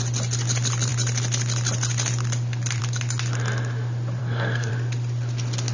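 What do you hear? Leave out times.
Raking a pin-tumbler lock.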